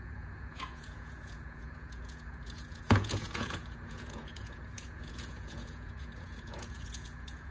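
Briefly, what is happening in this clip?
Keys and hex screwdriver bits on a carabiner keychain clinking and jangling as bits are fitted into keychain bit holders. There are scattered small clicks.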